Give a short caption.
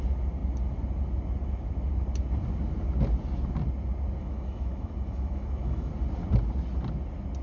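Snow-clearing equipment at work, a plow truck and a wheel loader, their heavy diesel engines running with a steady low hum.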